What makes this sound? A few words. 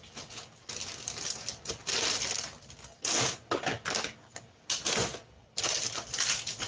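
simmering curry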